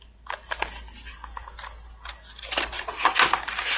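Pages of a picture book being handled and turned: crisp paper clicks and rustling, sparse at first and growing denser about three seconds in.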